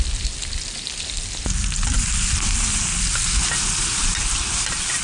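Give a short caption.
Pork chops frying in a cast-iron grill pan over wood embers: a steady sizzle.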